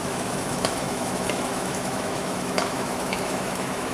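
Meat and onion sauce cooking in a pan, a steady sizzle with a few faint pops.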